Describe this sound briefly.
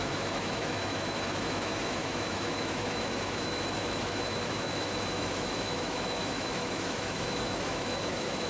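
Coil car mat production line running: a steady, even roar of electric motors and machinery, with a thin constant high whine over it.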